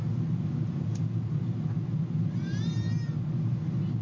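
Steady cabin roar of a Boeing 777-200ER in flight: engine and airflow noise heard inside the passenger cabin. About two and a half seconds in, a brief high, wavering call-like sound rises over it for under a second.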